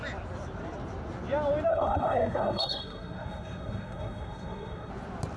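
A man shouting on the pitch about one and a half seconds in, cut by a short, high referee's whistle blast about two and a half seconds in, then a single sharp kick of a football near the end.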